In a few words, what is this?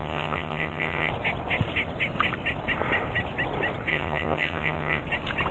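bird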